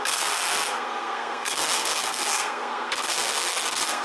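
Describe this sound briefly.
Wire-feed welder laying short tack and stitch welds on thin sheet-steel rust repair panels.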